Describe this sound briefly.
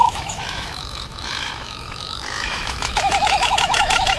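Male frigatebird's courtship display call from its inflated red throat pouch.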